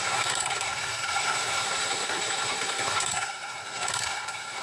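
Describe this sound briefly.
Honda Activa scooter's single-cylinder four-stroke engine running with the CVT cover off, belt and clutch drum spinning, its speed wavering a little. Sharp ticks come at irregular moments, several times, the tick noise the uploader traces to the clutch shoes.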